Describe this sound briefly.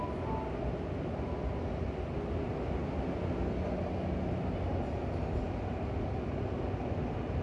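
Seoul Metro Line 3 subway train with GEC chopper control, running on the line and heard from inside the passenger car: a steady rumble of wheels and running gear.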